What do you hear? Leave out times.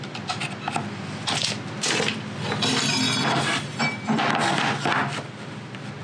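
Thin plywood pieces being handled on a work surface: a run of light knocks and taps.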